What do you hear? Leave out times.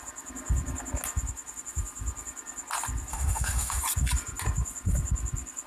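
Handling noise: irregular rubbing and low knocks.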